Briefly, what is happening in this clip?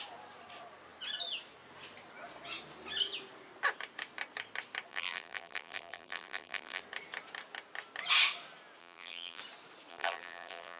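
Pet parrots giving short, harsh calls several times.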